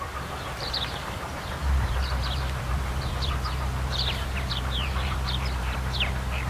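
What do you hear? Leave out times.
Small birds chirping.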